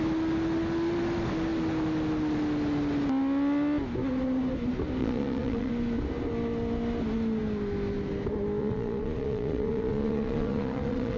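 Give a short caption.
Kawasaki ZX-10R inline-four sportbike engine accelerating hard at full throttle.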